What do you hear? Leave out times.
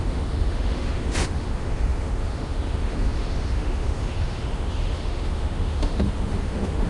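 Outdoor ambience.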